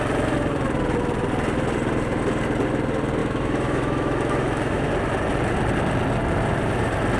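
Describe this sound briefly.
Go-kart's small engine running continuously, heard on board. Its pitch rises and falls as the throttle changes through the corners.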